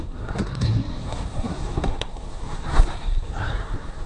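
Wind buffeting the microphone on an open boat deck, a steady low rumble, with a couple of sharp clicks about two and three seconds in.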